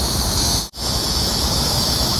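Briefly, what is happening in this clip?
Outdoor ambience.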